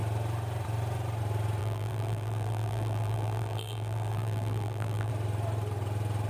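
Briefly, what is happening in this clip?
Suzuki Skydrive 125 scooter's single-cylinder four-stroke engine idling steadily.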